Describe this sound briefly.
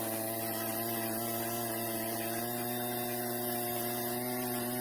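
A small engine running steadily at speed, its pitch sagging and recovering several times.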